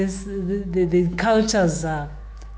Amakhosi Cultural Centre, Old Falls Rd, Bulawayo, Zimbabwe - this side and that side…
… Thembi continues pinpointing how she wants to re-stage and bring to life the inter-cultural clashes and fusions which the production portraits….
Thembi Ngwabi was trained as an actress at Amakhosi and also become a well-known bass guitarist during her career; now she’s training young people as the leader of the Amakhosi Performing Arts Academy APAA.
The complete interview with Thembi Ngwabi is archived at: